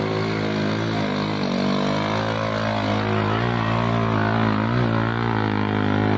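Engine of a motorcycle-based three-wheeled cargo carrier running under load through mud and water, its note rising and falling as it is throttled.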